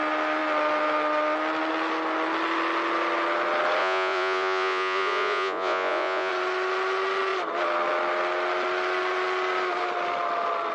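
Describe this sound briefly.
Sport motorcycle engine at high revs, heard from a tank-mounted onboard camera under heavy wind rush.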